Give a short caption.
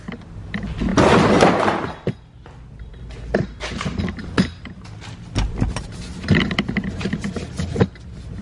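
Metal hand tools and car parts being handled.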